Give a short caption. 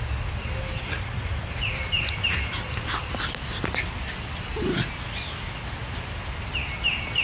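Puppies playing.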